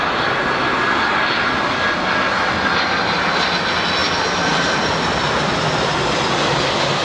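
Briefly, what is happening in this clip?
KLM Boeing 747-400's four GE CF6-80C2 turbofan engines on final approach with gear down: a steady jet rumble with high whining fan tones.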